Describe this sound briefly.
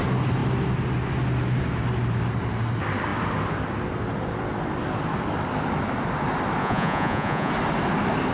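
Busy road traffic passing close by.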